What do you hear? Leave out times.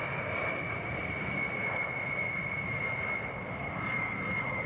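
Boeing B-52H Stratofortress's eight TF33 turbofan engines in a slow low flypast.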